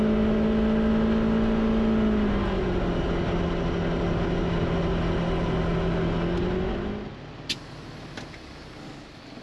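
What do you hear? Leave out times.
Motor vehicle engine running under load.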